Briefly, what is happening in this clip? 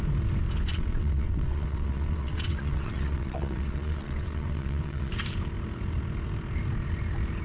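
Low steady rumble of wind and water around a small open boat.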